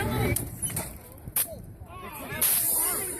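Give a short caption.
A few sharp clicks.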